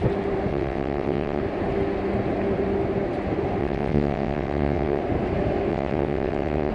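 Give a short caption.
Steady hum and rumble of a passing Ever Golden-class container ship, with a low droning tone that fades in and out.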